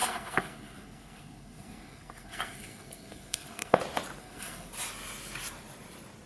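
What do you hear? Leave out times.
Hands handling small metal diesel-injector parts over cardboard: a few light clicks and brief rustles.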